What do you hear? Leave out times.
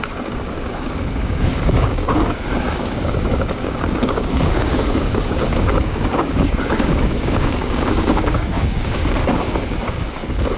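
Wind buffeting an action camera's microphone as a mountain bike rides down a forest trail, with tyre noise on dirt and leaves and frequent rattling knocks from the bike over bumps.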